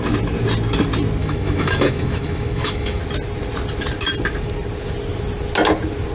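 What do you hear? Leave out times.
Scattered light clicks and metallic clinks of hand tools and small fittings being handled during work on a water heater's gas control valve.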